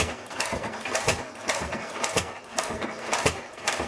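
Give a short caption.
7hp Waterloo Boy Type K hit-and-miss stationary engine running steadily.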